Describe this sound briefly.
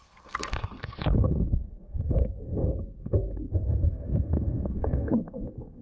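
Muffled underwater sound picked up by a submerged action camera.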